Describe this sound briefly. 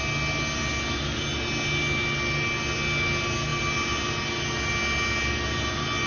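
Mazak Integrex e-1850V/12 II multitasking CNC machine running: a steady machine whine with several held tones over a hiss.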